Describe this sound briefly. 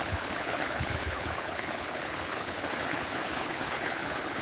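Steady rain falling, an even hiss of drops on wet ground.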